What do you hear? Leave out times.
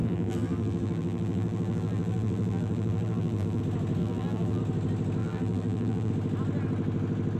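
A wooden river boat's engine running steadily and loudly, with an even, rapid beat.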